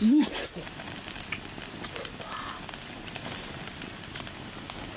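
Open wood fire crackling with scattered sharp pops, after a short vocal exclamation from a man at the very start.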